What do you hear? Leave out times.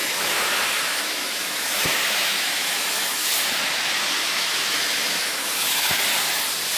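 Dyson Airwrap hair styler blow-drying hair.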